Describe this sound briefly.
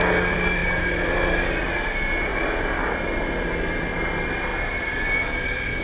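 Small electric motors and coaxial rotors of a Syma S033G toy RC helicopter whining and buzzing steadily in flight.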